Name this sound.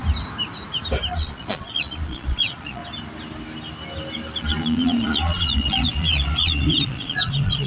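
duckling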